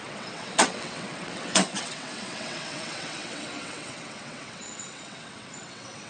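Steady road traffic noise from cars and a bus passing on a city street, with two sharp knocks about a second apart near the start.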